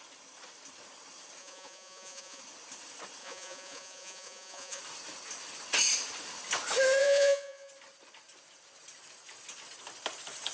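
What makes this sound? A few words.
steam locomotive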